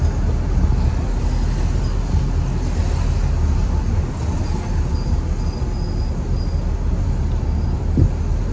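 Car driving along a street: a steady low rumble of road and engine noise, with a short thump about seven and a half seconds in. Faint, short high chirps come and go over the rumble near the middle.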